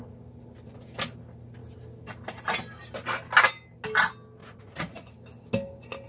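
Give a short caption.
Kitchen utensils, dishes and pots knocking and clinking irregularly as food is prepared, some strikes ringing briefly, over a steady low hum; the sound is played at double speed.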